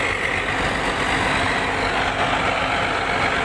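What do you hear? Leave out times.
Intercity bus's rear-mounted diesel engine idling steadily.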